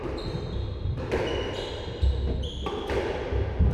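Squash rally: the rubber ball is struck by rackets and hits the court walls several times, with short high sneaker squeaks on the wooden floor in between.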